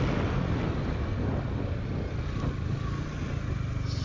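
Yamaha motorcycle engine running steadily at low road speed in third gear as the bike slows on a dirt road, with a constant low drone.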